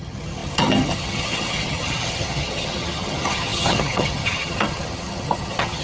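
Scattered sharp clanks of metal baking trays and a long-handled peel being worked in a deck oven, loudest as a double knock about half a second in, over a steady low hum.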